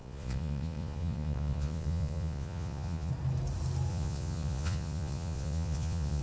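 Beef steak sizzling as it sears on a hot surface, a hissing crackle over a steady low hum that grows louder about half a second in.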